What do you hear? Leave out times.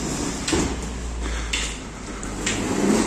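Automatic sliding glass doors opening as two people walk through, with a few footsteps over a steady low rumble.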